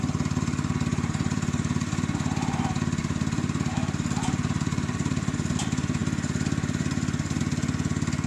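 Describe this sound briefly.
Small gasoline engine on a Woodland Mills HM122 portable bandsaw mill running steadily at idle, with no cut being made. A few light knocks sound over it.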